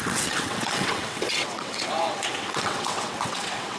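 Tennis racket striking the ball on a serve about a second in, the loudest sound, followed by sharper ball hits and bounces of the rally, about one every second or so.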